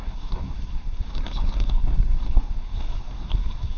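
Low, steady rumble of handling and wind on the microphone of a camera aboard an inflatable kayak, with faint water sounds from the kayak drifting on a shallow brook.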